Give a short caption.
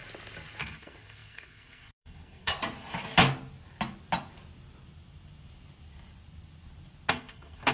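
Plates, tea glasses and cutlery clinking and clattering on a table, in a few short bursts of sharp clicks with quieter stretches between.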